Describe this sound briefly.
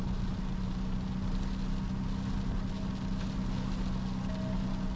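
Cabin noise of a 2008 Ford Fusion with its 3.0 Duratec V6 driving on wet roads: a steady low engine hum under an even hiss of tyres and road.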